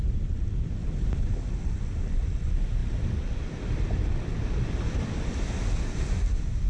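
Wind buffeting the microphone over the wash of small waves on a beach, with a brighter hiss of surf swelling from about three and a half seconds in and dropping away near the end.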